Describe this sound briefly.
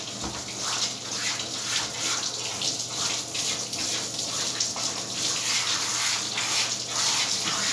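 Handheld grooming-tub sprayer running, water spraying onto a standard poodle's coat to rinse her, a steady hiss that swells and dips as the spray moves over the dog and tub.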